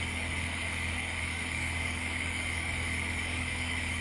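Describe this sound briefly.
Steady drone of a small propeller plane's engine and propeller heard inside the cabin in flight.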